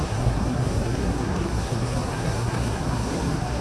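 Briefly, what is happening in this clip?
Steady wind noise buffeting the microphone over the low rumble of boat motors and waves.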